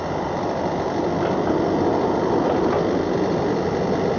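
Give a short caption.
Four Kuznetsov NK-86 turbofans of an Ilyushin Il-80 (Il-86VKP) airborne command post on approach.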